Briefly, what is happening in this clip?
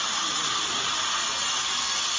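Vertical fibre baler's motor and hydraulic pump running steadily: a loud, even machine whine with a couple of high, steady tones.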